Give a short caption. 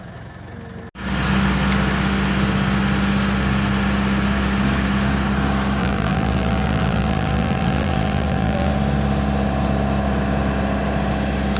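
A vehicle's engine running steadily while driving, with road noise: a steady low drone.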